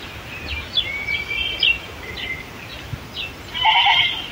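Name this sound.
goat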